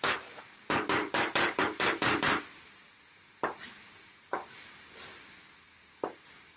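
Chalk strokes on a blackboard while drawing: a fast run of short scratching strokes for about three seconds, then a few single strokes a second or so apart.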